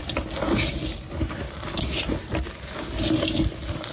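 A spoon stirring puffed paddy rice (khoi) with sugarcane jaggery in a steel bowl: a crunchy rustle of the grains with irregular scrapes and knocks against the metal, the sharpest knock about three seconds in.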